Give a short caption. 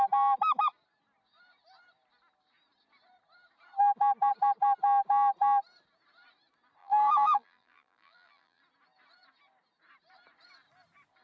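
Geese honking: five loud bursts of rapid, evenly repeated honks, the last very short, with the fainter scattered calling of a flock of snow and Ross's geese in the gaps.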